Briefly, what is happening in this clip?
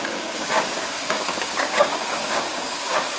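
Steam tank locomotive 47406, an LMS Fowler 3F 'Jinty' 0-6-0T, hissing steam as it works a train.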